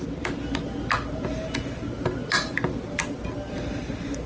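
Green slime being poked and pressed with fingertips, giving a series of irregular sharp clicks and pops as trapped air bursts, the loudest about two and a half seconds in.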